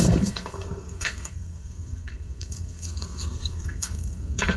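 Plastic parts of a pod coffee maker cracking as they are wrenched apart with pliers: one sharp crack with a short stutter just after the start, then a few light clicks.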